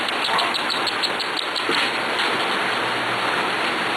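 Corgi puppies scuffling and tussling on a fleece blanket: a quick run of small faint clicks and scratches for about two seconds, then only a few more.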